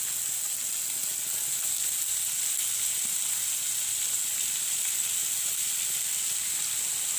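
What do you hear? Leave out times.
Diced potatoes, green peas and tomatoes sizzling steadily in oil in a nonstick frying pan.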